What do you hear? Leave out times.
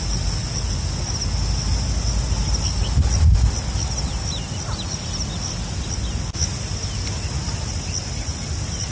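Insects trilling steadily, a high-pitched continuous buzz, over a faint low rumble.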